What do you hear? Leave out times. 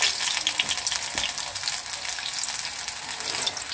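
Soya-chunk pakoras deep-frying in hot oil.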